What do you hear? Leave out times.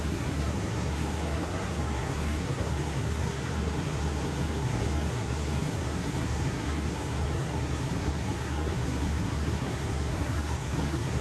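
Steady low rumble of a stationary diesel passenger train idling at the platform.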